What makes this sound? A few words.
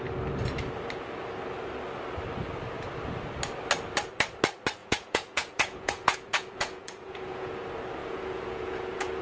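hammer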